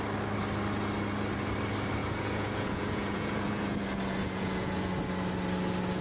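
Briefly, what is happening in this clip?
Motorboat engine running steadily at towing speed, over the rush of wind and the boat's wake.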